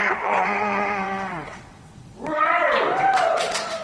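A man's voice sustaining a long held note into a microphone, which fades away. After a short pause comes a second drawn-out vocal call that slides up and down in pitch, with no instruments playing.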